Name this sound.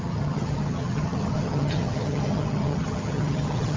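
rumble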